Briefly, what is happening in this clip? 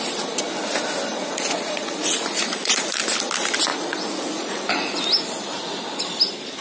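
Steady outdoor background noise.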